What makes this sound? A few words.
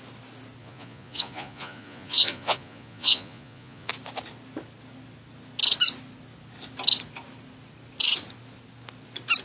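finch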